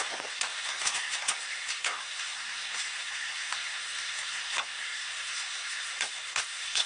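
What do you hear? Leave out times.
Splitting axe striking birch rounds, a quick series of sharp cracks and knocks as the wood splits, coming in runs broken by short pauses.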